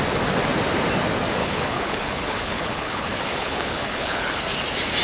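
Small sea waves breaking and washing up a sandy beach: a steady hiss of surf that swells about a second in, with a brief louder surge near the end.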